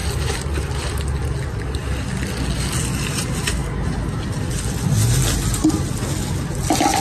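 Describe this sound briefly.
Hands in a plastic glove handling a rooted plant cutting.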